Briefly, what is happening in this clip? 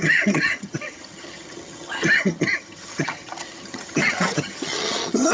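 A person coughing and clearing their throat in several bouts.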